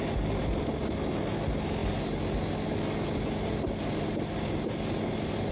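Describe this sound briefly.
Carpet extraction machine running steadily, drawing air and water through the blue vacuum hose and cleaning wand with an even rushing hiss and a faint high whine, broken by a few small clicks.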